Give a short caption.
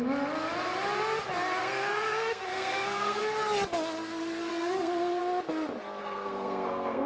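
Rally car engines revving hard.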